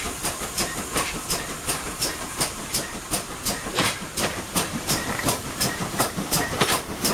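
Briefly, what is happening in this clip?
Steam locomotive 5239 'Goliath', a GWR 2-8-0 tank engine, drawing its train in and coming alongside. It gives a steady steam hiss over a rapid, even beat that grows louder and more uneven as it draws close.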